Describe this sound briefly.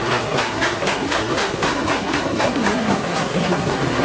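Steam freight train running.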